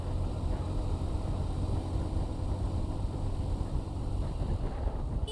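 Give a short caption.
Wind rushing over a helmet or bike-mounted camera together with a motorcycle's engine and tyres at highway speed, a heavy, steady low rumble.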